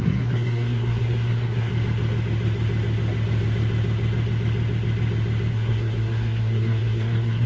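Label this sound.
car engine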